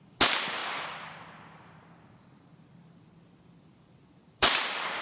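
Two shots from a scoped Ruger 10/22 semi-automatic .22 LR rifle firing Remington Yellow Jacket hypervelocity hollow-point rounds, about four seconds apart. Each is a sharp crack that rings out and dies away over about a second.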